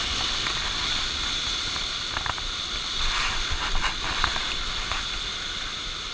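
Sea surf washing and breaking against shoreline rocks, rising in a louder surge a little past the middle.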